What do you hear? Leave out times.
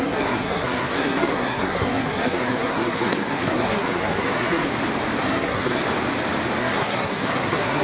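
Motorboat under way: the engine drones steadily, with water rushing along the hull and wind on the microphone.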